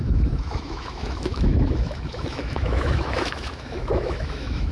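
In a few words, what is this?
wind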